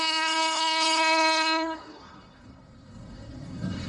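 Air horn of an approaching WAP-7 electric locomotive sounding one long, loud, single-pitched note that cuts off about two seconds in. A low rumble of the oncoming train builds toward the end.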